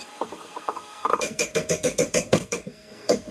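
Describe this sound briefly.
A mallet tapping a 2x4 down into a slot cut in a plywood shelf.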